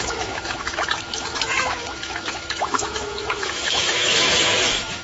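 Mesquite liquid smoke poured faintly into a steel mixing bowl of dry sausage ingredients: scattered soft ticks, then a short soft pour about four seconds in.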